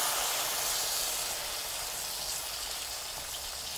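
Chile-coated tortilla frying in hot oil on a comal: a steady sizzle that eases off gradually.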